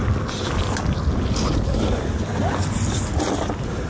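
Wind buffeting the microphone as a steady low rumble, with a few faint light knocks.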